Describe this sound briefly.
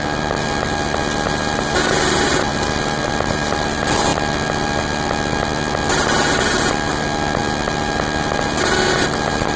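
Honeybee swarm buzzing in a steady hum as the bees are shaken into a top bar hive.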